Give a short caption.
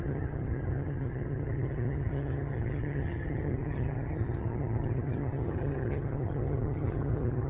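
Steady low rumble of wind on the microphone outdoors, with a few faint, short high chirps from small birds scattered through it.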